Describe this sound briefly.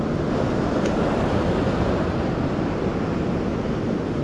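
Surf breaking and washing on a sandy beach, heard as a steady rushing noise, with wind on the microphone.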